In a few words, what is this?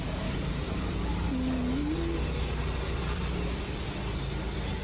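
cricket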